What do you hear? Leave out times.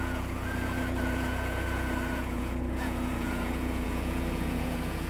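The brushless electric motor of a Traxxas X-Maxx 8S RC truck, fitted with saw-blade wheels on the ice, running at low throttle. A steady hum runs under a higher whine that steps up and down in pitch several times as the throttle changes.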